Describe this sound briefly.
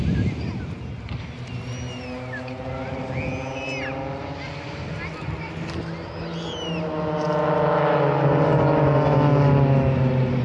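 Propeller aerobatic planes flying over in formation, their engines a steady droning hum.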